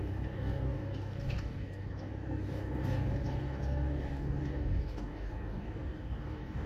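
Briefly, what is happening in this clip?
Mercedes-Benz Citaro O530 bus's diesel engine running steadily under way, heard from inside the bus.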